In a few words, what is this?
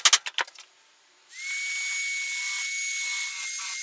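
electric drill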